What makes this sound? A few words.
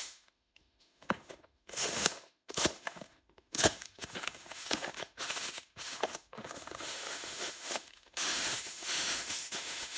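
bubble wrap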